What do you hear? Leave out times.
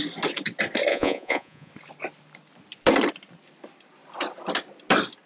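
Kitchen clatter of utensils, containers and a drawer being handled at a counter.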